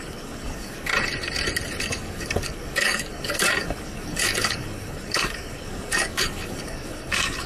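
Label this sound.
knocking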